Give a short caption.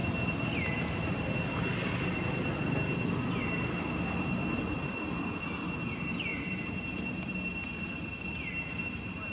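Steady high-pitched insect drone.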